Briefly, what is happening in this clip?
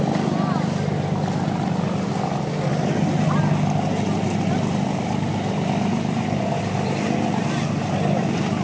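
A junk boat's engine running with a steady low drone, with the chatter of many voices over it.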